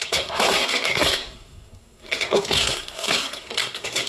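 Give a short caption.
Hard plastic parts of a SunSun HW-602B canister filter clattering and knocking as hands rummage inside the canister and pull out the foam sponge media, in three bursts of rattling.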